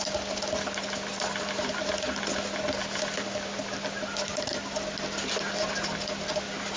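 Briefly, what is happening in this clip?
Small clicks, taps and rubbing of metal and plastic parts being handled: a carbon-brush holder and its wires being fitted into an opened electric drill's plastic housing.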